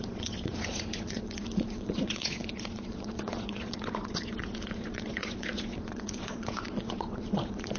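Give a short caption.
Several dogs chewing popcorn: irregular, quick crunches and mouth clicks, some sharper than others, over a faint steady hum.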